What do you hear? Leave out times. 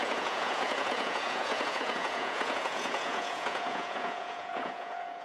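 Japanese level-crossing warning bell ringing in a steady, rapid repeated ding, while a six-car KiHa 189 series diesel multiple unit passes.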